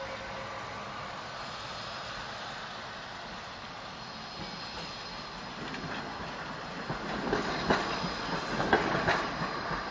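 A city tram passing on street tracks: a steady rolling rumble that grows louder as it comes by, then a run of sharp clacks as its wheels cross rail joints, with a thin wheel squeal over them.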